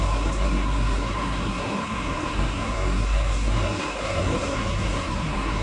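Electric motor spinning an abrasive grinding wheel on a long spindle with a steady whine, while bundles of steel forks are ground against the wheel, the rubbing rising and falling as the forks are pressed on and lifted off.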